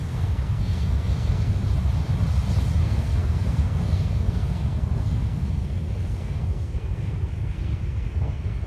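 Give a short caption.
Jet blast from an airliner's engines sweeping over the beach and buffeting the microphone.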